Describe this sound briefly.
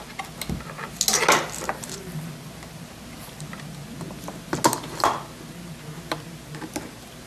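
Hands handling insulated wires and a white plastic sleeve.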